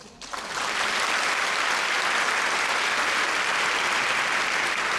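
Audience applauding. The clapping starts about half a second in and quickly builds to a steady level.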